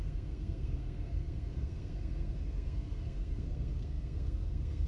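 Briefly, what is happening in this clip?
Steady low rumble of a Chevy Express van's engine and tyres, heard from inside the cabin as it drives along a dirt road.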